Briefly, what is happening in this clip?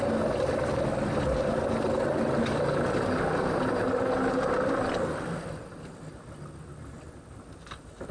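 Jeep Grand Cherokee's engine revving hard under load, pushing through a mud hole.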